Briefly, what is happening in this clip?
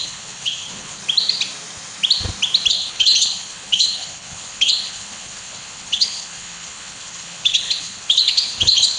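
European goldfinch chirping.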